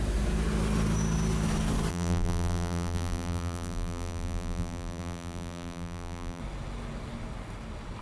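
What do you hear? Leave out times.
A road vehicle passing close by in street traffic.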